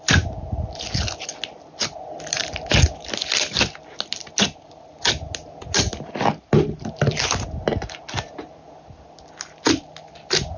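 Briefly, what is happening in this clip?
Glossy slime being stretched, squeezed and poked with the fingers, making irregular sharp wet clicks and pops.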